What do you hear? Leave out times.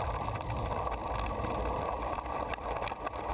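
Longboard wheels rolling over concrete, heard through a board-mounted GoPro: a steady rolling noise.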